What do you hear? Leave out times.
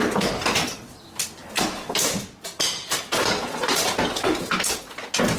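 Wooden ceiling lath and old plaster being prised off the joists with a long bar.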